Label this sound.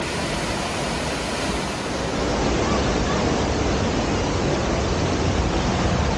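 waterfall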